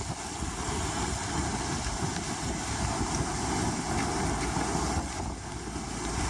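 Storm wind blasting the microphone and rough sea breaking and splashing against a stone quay: a loud, steady wash of noise with a heavy, gusting rumble underneath.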